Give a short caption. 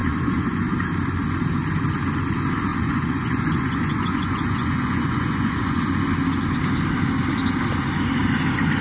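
Rice combine harvester's engine running steadily while it cuts, growing gradually louder as the machine comes closer.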